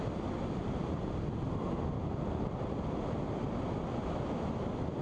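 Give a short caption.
Wind rushing over the microphone of a camera mounted on the roof of a 2013 Ford Mustang Boss 302 at speed: a steady rush of noise that largely covers the car's V8 engine.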